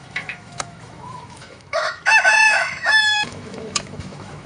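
A rooster crowing once, about two seconds in, a single call lasting about a second and a half. A few faint clicks sound around it.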